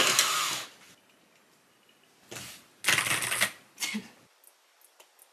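A few bursts of rustling movement as someone settles at a desk, the loudest at the very start, then from about halfway in, light irregular clicks of a laptop keyboard being typed on, a few a second.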